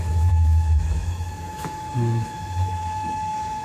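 Low rumble of handling noise on a handheld phone microphone as it is carried, loudest in the first second, with a thin steady high tone underneath.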